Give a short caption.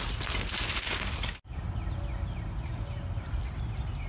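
A mountain bike rolls past close by on a leaf-strewn dirt trail, its tyres crackling and crunching through dry leaves and twigs.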